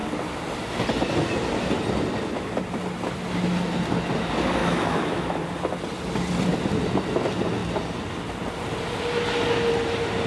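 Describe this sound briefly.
Amtrak Surfliner passenger train approaching and passing.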